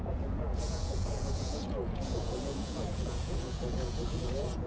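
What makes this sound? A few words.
spray can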